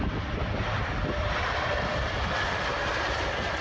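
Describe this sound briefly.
Airbus A330 airliner's jet engines running as it rolls along the runway.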